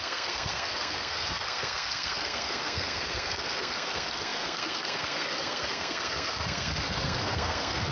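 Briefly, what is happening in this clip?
Small rocky mountain stream running over boulders in a steady rush of water.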